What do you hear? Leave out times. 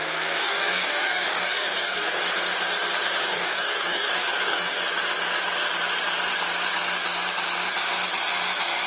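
Turbocharged diesel engine of an International Harvester farm stock tractor running at full throttle under load as it pulls the sled.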